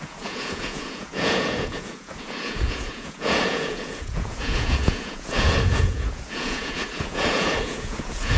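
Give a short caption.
A person walking through dry grass and over loose tilled soil.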